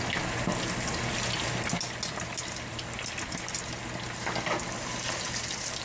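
Chicken wings deep-frying in a pot of hot oil: a steady sizzling hiss with scattered pops and crackles, the bubbling easing slightly as the grease calms down. From about halfway, metal tongs turn the wings in the oil.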